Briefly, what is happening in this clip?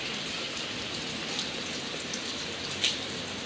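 Steady rain falling.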